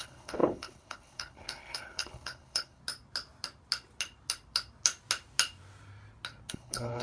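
A hammer lightly tapping metal in a quick, even run, about four taps a second, each with a short metallic ring.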